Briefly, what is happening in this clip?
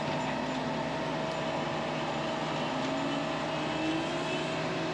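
Vehicle engine running steadily, in three edited stretches: a quieter one.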